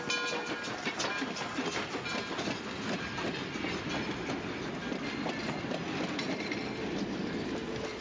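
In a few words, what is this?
locomotive bell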